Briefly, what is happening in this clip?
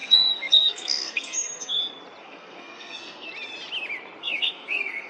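Male rose-breasted grosbeak singing: two runs of quick, warbled, robin-like whistled phrases.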